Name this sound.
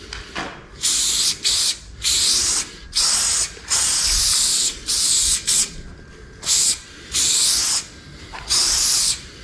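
spray can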